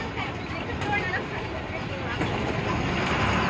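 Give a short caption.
Diesel engine of an MSRTC Ashok Leyland ordinary bus pulling away and driving through town, heard from inside the cabin, with the bodywork clattering.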